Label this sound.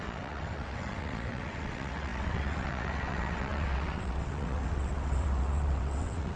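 ambient noise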